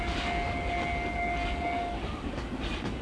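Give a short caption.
Freight train of container flat wagons rolling past, with wheels clattering over rail joints.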